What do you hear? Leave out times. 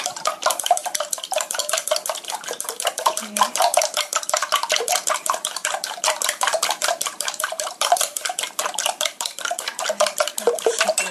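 Eggs being beaten fast with wooden chopsticks in a stainless steel mixing bowl: a rapid, continuous clatter of the chopsticks against the steel, with the bowl ringing.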